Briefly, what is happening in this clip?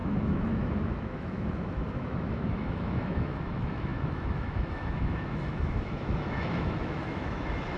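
Boeing 777-300ER's twin GE90 jet engines running loud and steady as the airliner rolls along the runway, a deep rumble with a rushing roar on top.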